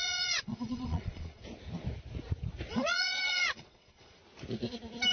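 Goat screaming three times, each loud cry rising then falling and lasting well under a second.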